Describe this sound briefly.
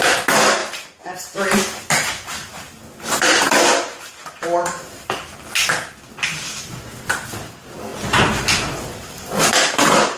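Skateboard wheels and deck slapping down on a bare concrete floor as the rider lands 180s in a row.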